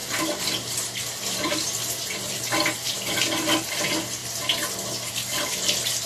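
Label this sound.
running water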